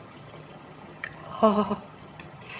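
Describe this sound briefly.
Close-up eating sounds: several slurps of thick udon noodles and creamy sauce taken from a wooden spoon, with chewing between.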